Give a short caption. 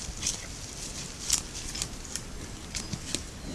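Giant panda walking on loose stones.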